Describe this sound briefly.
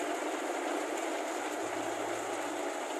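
Rice combine harvester running while cutting paddy.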